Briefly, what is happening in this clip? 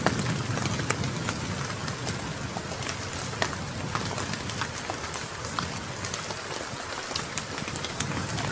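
Steady rain with a dense patter of drops.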